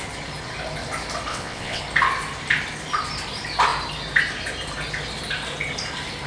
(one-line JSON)
{"title": "Scoska Cave, Littondale - Scoska Cave", "date": "2022-05-01 10:37:00", "description": "Just a short walk from Arncliffe, Littondale, there's Scoska Cave.", "latitude": "54.15", "longitude": "-2.13", "altitude": "321", "timezone": "Europe/London"}